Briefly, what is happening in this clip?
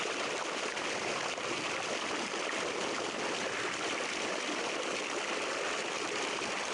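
Steady rush and splash of Nile water flowing fast along a narrow stone-lined irrigation channel and spilling through a gap between stones.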